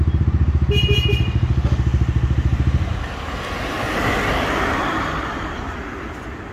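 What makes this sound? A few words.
vehicle engine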